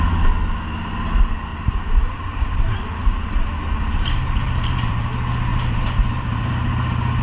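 CFMOTO CForce 600 ATV's single-cylinder engine idling in a closed garage. About three and a half seconds in, an electric garage door opener starts with a steady hum as the door rises, and a few sharp clicks follow.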